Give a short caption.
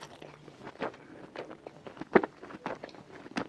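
Close-miked chewing of rfissa, soft saucy shredded flatbread with chicken and lentils, full of wet mouth clicks and smacks at an irregular pace, with a few sharper clicks now and then.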